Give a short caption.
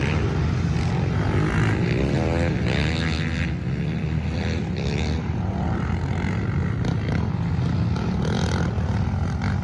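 Dirt bike engines running and revving up and down through the gears, loud and continuous.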